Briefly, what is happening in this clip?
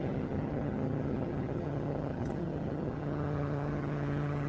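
Snapper Pro walk-behind mower's engine running under throttle.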